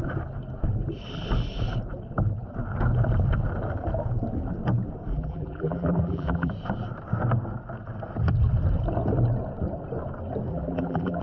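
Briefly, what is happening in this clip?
Underwater arc torch crackling and sputtering steadily as it burns at the hatch frame.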